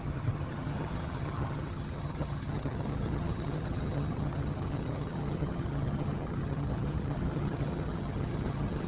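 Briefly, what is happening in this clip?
A Honda CBR500R's parallel-twin engine running at road speed, mostly buried under a heavy rush of wind across the camera microphone. It stays steady throughout, with no clear shifts or revs.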